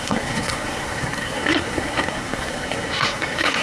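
A few faint, scattered clicks and taps of small objects being handled by hand over quiet room tone.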